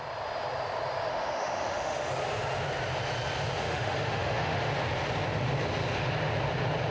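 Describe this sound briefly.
Boeing 737-800's CFM56 turbofan engines running at low taxi power with a steady whine.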